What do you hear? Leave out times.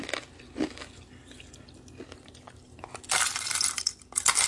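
Close-miked mouth crunching and chewing of carbonated ice pillows, frozen sparkling water full of bubbles that breaks crisply.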